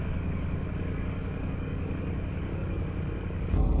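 An engine running steadily at idle, a low drone with a throb. Near the end the sound changes abruptly to a louder, duller engine drone.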